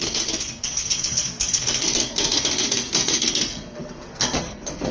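1976 Gottlieb Surfer electromechanical pinball machine's relays and score mechanism clattering in a rapid run of clicks for about four seconds, then a few scattered clicks. It is working again with a new last-ball relay coil.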